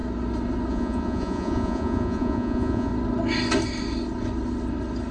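Steady, even machine hum with no speech, and one brief soft noise about three and a half seconds in.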